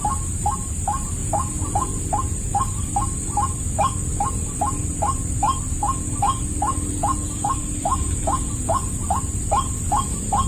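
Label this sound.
waterhen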